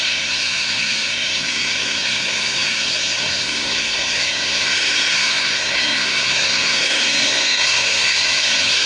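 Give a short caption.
A group of motorcycles riding slowly, heard from one of the bikes. Faint engine notes rise and fall under a steady hiss.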